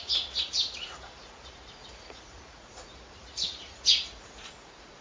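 Small bird chirping: a quick run of short high chirps in the first second, then two more about three and a half and four seconds in, and one near the end.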